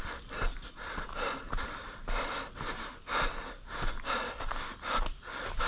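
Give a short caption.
A trail runner breathing hard and rhythmically while running, with regular footfalls on the trail.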